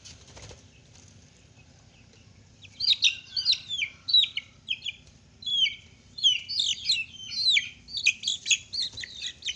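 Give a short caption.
Young aseel chickens peeping: runs of short, high chirps, each falling in pitch.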